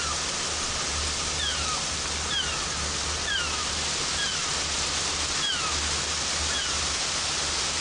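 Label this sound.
gull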